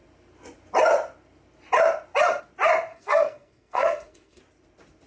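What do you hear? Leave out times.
A dog barking.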